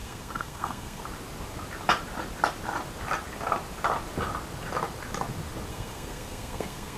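Light plastic clicks and taps from a dog treat-puzzle toy as a dog noses and paws at its pieces and sliding covers: an irregular run of small knocks in the middle, a couple more faint ones near the end.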